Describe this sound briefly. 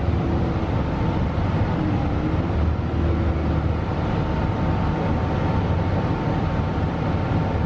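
Cabin sound of a 2012 Gillig hybrid transit bus under way: its Cummins ISL9 diesel and Voith DIWAhybrid drivetrain running over a steady low road rumble. Faint whines drift up and down in pitch.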